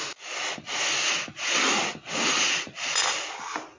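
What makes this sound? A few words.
hand plane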